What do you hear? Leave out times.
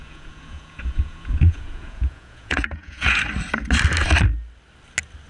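Dry brush and branches scraping and snapping against a helmet camera and quad as the quad lurches and tips sideways in a ditch.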